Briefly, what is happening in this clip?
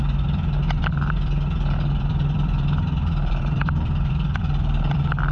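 Outrigger fishing boat's engine running steadily under way, with the rush of water and wind around the hull.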